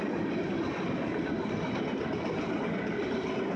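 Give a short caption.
Freight train of tank cars and covered hopper cars rolling past at speed: a steady, loud noise of steel wheels running on the rails.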